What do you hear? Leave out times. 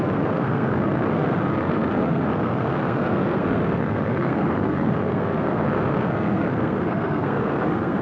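Steady rushing noise at an even level, with no separate sounds standing out.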